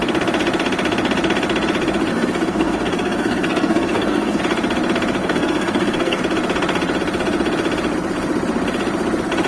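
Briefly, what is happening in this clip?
Steel inverted roller coaster's chain lift hill hauling the train up: a steady, loud mechanical rattle with fast clicking from the chain and anti-rollback.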